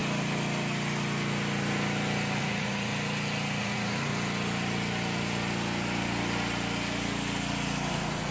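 Pressure washer running steadily, its motor humming under the loud hiss of the water jet spraying a concrete yard.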